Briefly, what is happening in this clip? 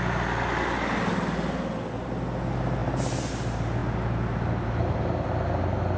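Heavy diesel trucks and cars passing on a town road: engines running and tyre noise.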